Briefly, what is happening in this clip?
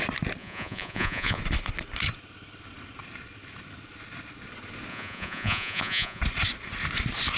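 Motorcycle engine running on the move, heard through heavy wind buffeting on the microphone.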